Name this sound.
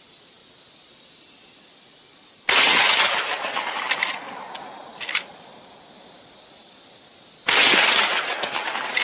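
rifle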